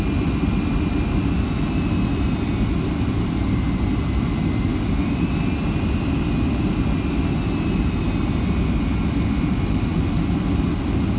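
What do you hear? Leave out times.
Cabin noise of a Boeing 757-200 on final approach, heard from a seat beside the wing: a steady low rush of air and engine noise. Over it runs a thin high whine from the Pratt & Whitney PW2000 engines that drifts up and down in pitch several times.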